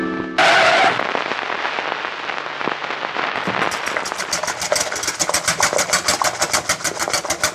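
A short noisy whoosh about half a second in, then crackling that settles into fast, even clicking: a fork beating eggs in a glass bowl for an omelette.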